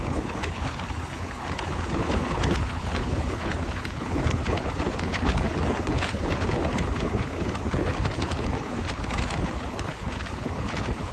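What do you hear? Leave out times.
Passenger train running along the track, heard from an open coach window: a steady rumble of wheels on rails with wind buffeting the microphone and scattered clicks from the track.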